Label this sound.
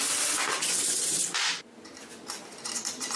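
woodworking tools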